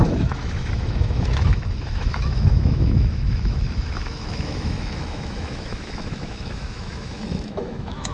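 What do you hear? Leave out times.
Electric mountain bike ridden over a rough trail: wind buffeting the microphone as a steady low rumble, with scattered knocks and rattles from the bike over the ground.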